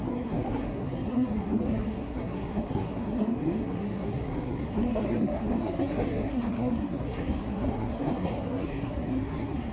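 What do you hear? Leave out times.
Steady running noise of a JR East 115-series electric train heard from inside the carriage: wheels on the rails and the car's rumble as it rolls along the line.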